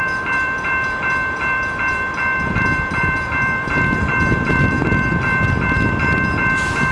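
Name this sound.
train horn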